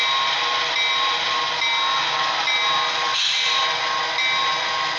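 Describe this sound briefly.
Model diesel locomotive's sound decoder playing through its small onboard speaker as the HO-scale FT units run: a steady diesel engine sound.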